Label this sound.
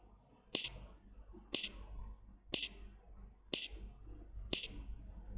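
app click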